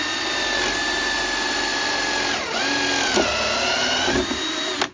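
Ryobi hand drill running at speed in a homemade drill press, boring a hole in a piece of scrap wood. Its pitch dips about two and a half seconds in as the bit bites into the wood, then picks up again, and the drill stops about a second before the end.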